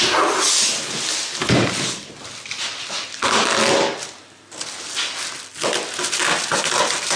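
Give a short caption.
Plastic bubble wrap rustling and crinkling as it is handled and wrapped around an object, in irregular bursts with a few brief knocks on the counter.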